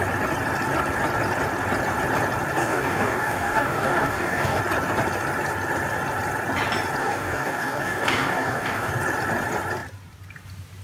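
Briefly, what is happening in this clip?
A machine running steadily with a whir and a light rattle.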